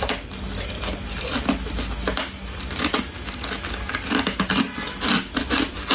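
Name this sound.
ice chewing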